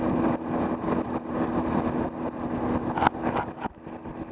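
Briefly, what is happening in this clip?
Water rushing past a kayak towed at speed, over the steady hum of the towing Gheenoe's outboard motor.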